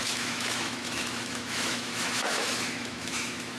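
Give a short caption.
Tissue paper crinkling and rustling in repeated bursts as it is handled and stuffed into gift bags, over a steady low hum.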